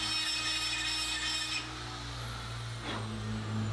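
Roto Zip spiral saw with a fine bit trimming a carbon fiber diffuser tab, running at a high whine for about two seconds. It is then switched off and its whine falls slowly as it spins down. A short knock comes about three seconds in.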